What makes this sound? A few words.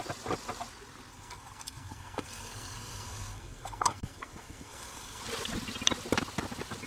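spoon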